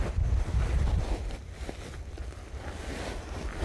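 Wind buffeting the microphone as a low rumble, strongest in the first second, with faint rustling from a plastic sack being handled.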